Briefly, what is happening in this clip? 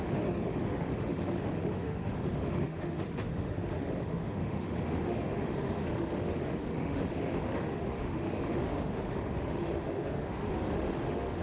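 Freight train of covered hopper cars rolling past, a steady loud rumble of steel wheels on the rails with clacking as the wheels cross rail joints.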